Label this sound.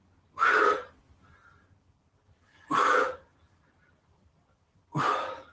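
breathing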